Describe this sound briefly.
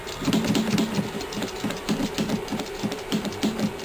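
Homemade solenoid-driven magnet motor running.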